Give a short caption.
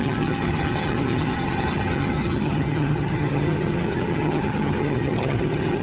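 A boat's main diesel engine runs steadily just after its first start in about a year.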